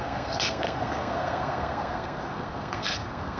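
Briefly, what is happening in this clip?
Skateboard wheels rolling on concrete, with several sharp clacks of the board striking the ground.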